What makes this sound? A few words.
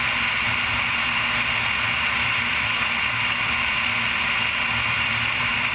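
sports car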